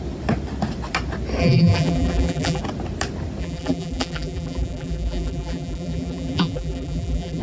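Scissors cutting and scraping at packing tape along the edge of a cardboard box: scattered light clicks, about six over the stretch, with a brief vocal sound about a second in.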